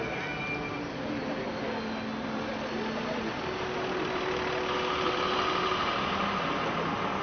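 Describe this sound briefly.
Busy city street: traffic noise and the chatter of a passing crowd.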